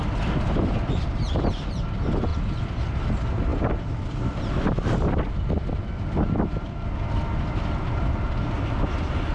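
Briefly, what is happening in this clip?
Ride in a battery-powered e-rickshaw (toto).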